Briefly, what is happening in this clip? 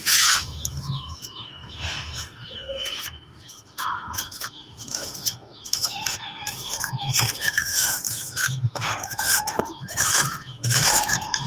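Hands scraping and pushing dry soil into a clay pot, with scattered knocks and crunches.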